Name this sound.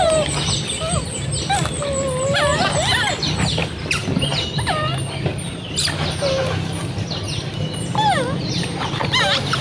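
macaque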